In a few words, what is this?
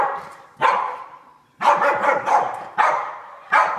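dog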